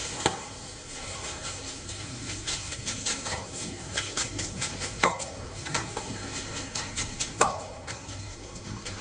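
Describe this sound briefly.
A stick stirring and knocking in a large bowl of liquid nitrogen, freezing a poured cream: a steady hiss of the boiling nitrogen under frequent clicks and scrapes, with a few harder knocks against the bowl that ring briefly.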